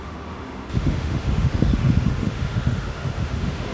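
Wind buffeting the microphone: an uneven, gusting low rumble that comes in about a second in, after a quieter stretch of steady outdoor hiss.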